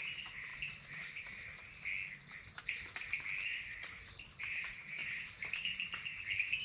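Night forest insect chorus: a steady high-pitched drone with uneven, wavering calls from other insects just below it, and a few faint ticks.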